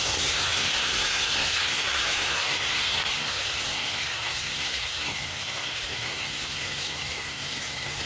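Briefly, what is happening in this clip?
Marinated goat liver, kidney, heart and lung pieces dropping into hot oil in a kadai and sizzling.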